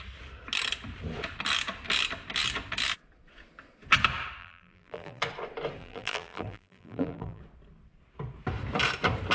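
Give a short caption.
Socket ratchet wrench clicking in repeated bursts of rapid ratcheting strokes, with pauses between them, while engine-mount bolts are undone.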